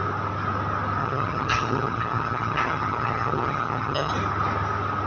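Metal spoon clinking against a glass bowl, two sharp clinks a second apart about halfway through and a few fainter ticks after, over a steady background hum.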